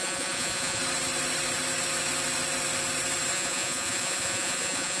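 SAB Goblin electric RC helicopter's brushless motor and main rotor running steadily at full head speed, a high multi-tone whine. The head has been hot-spooled back up out of throttle cut, the sign that the ESC's bailout is working.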